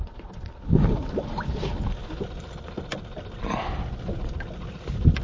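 Knocks and thumps on a small fishing boat, with water lapping at the hull and scattered light clicks. The loudest thumps come about half a second in and again late on, with a short rushing noise about three and a half seconds in.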